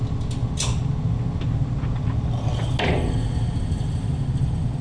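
A single sharp .22 target-pistol shot about three seconds in, over a steady low rumble, with a fainter click about a second in.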